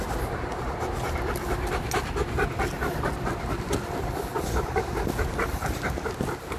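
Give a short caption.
Dog panting in quick, rhythmic breaths while walking on a leash.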